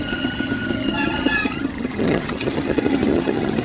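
Trials motorcycle engine running at low revs with a fast, even putter as the bike is ridden slowly over rocks beside a stream. A high whine sits over it and slides down in pitch about one and a half seconds in.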